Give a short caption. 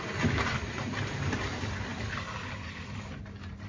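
Lego train locomotives' plastic wheels rolling along plastic Lego track.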